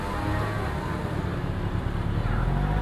No., Lane, Zhōngzhèng Road, Xindian District - Soundwalk
The market is being closed down, Zoom H4n+ Soundman OKM II